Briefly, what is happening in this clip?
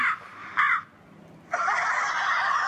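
Four harsh crow caws in quick succession.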